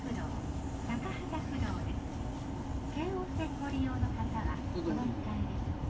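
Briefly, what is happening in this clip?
Tama Monorail straddle-beam train heard from inside the car as it pulls away from a station and runs on: a steady low rumble and hum that grows somewhat louder as it gathers speed.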